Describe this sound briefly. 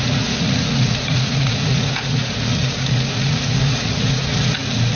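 Sliced onions, tomato and green chillies sizzling in a frying pan, stirred with a metal spoon that clicks and scrapes against the pan now and then. A steady low hum runs underneath.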